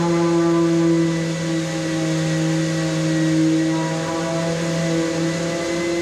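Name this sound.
sander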